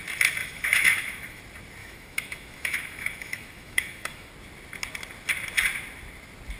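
A sheet of clear bra paint-protection film on its paper backing rustling and crinkling as it is picked up and handled, in several short bursts.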